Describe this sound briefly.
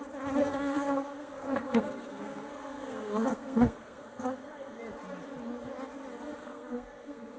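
Honeybees buzzing as they mob a death's-head hawkmoth at the hive entrance. A steady hum swells louder several times, with a few short clicks.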